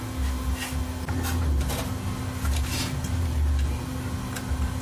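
Scattered small clicks and taps of plastic parts and ribbon cables being handled and pushed into circuit-board connectors on a stereo's tape-deck section.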